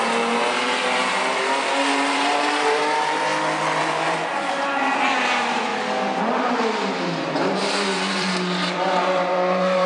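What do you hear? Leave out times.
Several classic race cars' engines running hard around a circuit, several engine notes at once. Pitch climbs through the gears and drops on the downshifts as cars come past.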